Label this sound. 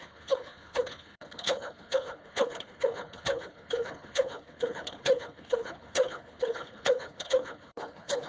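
diesel engine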